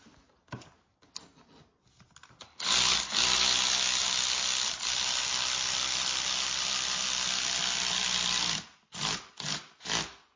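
A handheld electric power tool runs steadily for about six seconds with a motor hum, then is triggered in three short bursts. Light knocks and handling sounds come before it.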